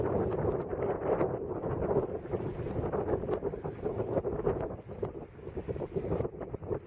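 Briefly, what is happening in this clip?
Gusty wind buffeting the microphone: a rough, uneven rumble that rises and falls throughout.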